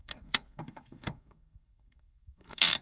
Sound effects > Vehicles
Ford 115 T350 - Handbreak
Old, T350, SM57, France